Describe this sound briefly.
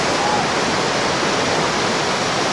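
Whitewater rapids rushing steadily, an even, unbroken wash of churning water.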